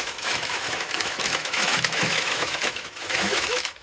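Tissue paper crinkling and rustling as it is pulled out of a cardboard box and unwrapped from a small boxed ornament.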